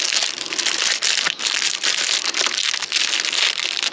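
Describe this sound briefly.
Plastic packaging crinkling and crackling continuously as hands work at a clear plastic bag, trying to open it.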